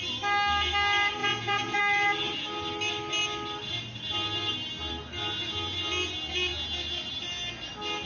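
Car horns honking in several long blasts over the noise of passing cars.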